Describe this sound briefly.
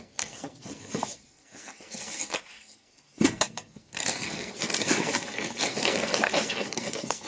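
Paper and woven plastic feed sacks rustling and crinkling as they are handled, with scattered knocks and clatters.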